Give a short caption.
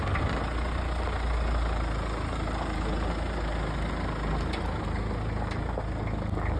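Mahindra Thar 4x4's engine running at low revs as the vehicle crawls past over a muddy dirt track.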